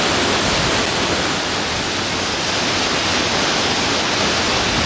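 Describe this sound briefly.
Waterfall rushing.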